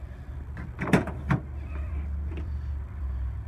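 Ford F-150 pickup tailgate being unlatched and opened: a sharp metallic clack about a second in, then a second clunk a moment later, over a steady low rumble.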